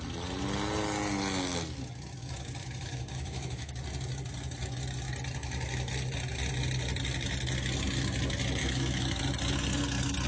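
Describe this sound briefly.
Car engine giving a brief rev that rises and falls.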